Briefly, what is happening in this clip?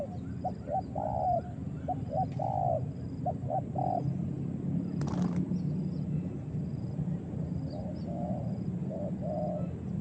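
Spotted dove cooing in repeated phrases.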